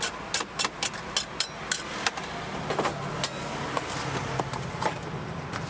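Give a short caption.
A knife cutting through a slab of crisp puffed rice cake in a steel tray, giving many irregular crunching, crackling clicks as the stuck-together grains break. Later a flat blade slides under the cut blocks to lift them.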